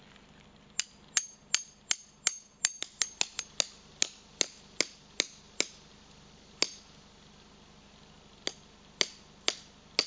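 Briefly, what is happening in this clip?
A hammer driving metal tent pegs into the ground.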